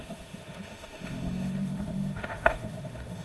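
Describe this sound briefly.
Underwater sound heard through a GoPro's waterproof housing: scattered sharp knocks and scrapes as a stingray's body lies on and rubs against the camera and the crab net's wire frame.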